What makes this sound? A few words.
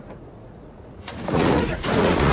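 garage door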